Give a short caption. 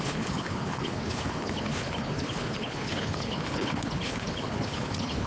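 Outdoor ambience.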